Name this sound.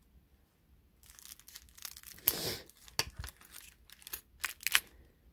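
plastic bag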